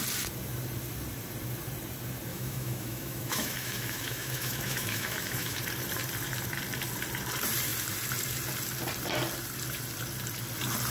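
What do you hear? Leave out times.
Chopped onions sizzling in hot oil in a pressure cooker, stirred with a spatula that knocks against the pot several times.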